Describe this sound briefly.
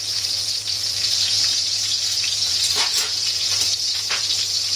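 Breaded pork chops deep-frying in hot oil in a pan: a steady, even sizzle.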